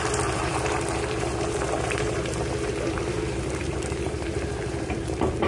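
Egg-and-mushroom omelette batter sizzling in melted butter on a hot tawa, just after it was poured, with a steady hiss that slowly eases. Two light clicks sound close together near the end.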